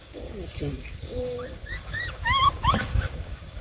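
Newborn puppy whimpering while held to its mother's teat to nurse: a quick run of short, high-pitched, rising whines about two to three seconds in.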